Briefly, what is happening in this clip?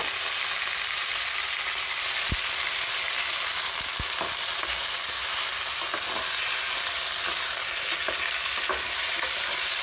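Raw chicken pieces sizzling loudly in hot oil with sautéed garlic and onion in a nonstick pan, easing slightly over time. A spatula scrapes and taps against the pan now and then as the chicken is stirred.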